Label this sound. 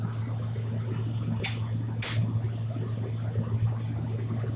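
spray gun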